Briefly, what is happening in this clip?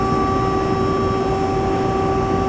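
1986 Tsugami MA-3H CNC horizontal machining center running a program: a steady mechanical hum with several whining tones that drop out and come back, and a few sharp clacks from the machine's mechanisms.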